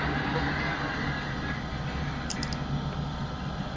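A steady low hum with background noise, broken by three quick faint clicks about two and a half seconds in.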